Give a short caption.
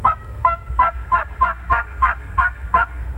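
Hen turkey yelps on a diaphragm mouth call.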